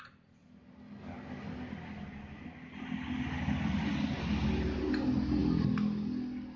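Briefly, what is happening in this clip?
A motor vehicle engine running close by.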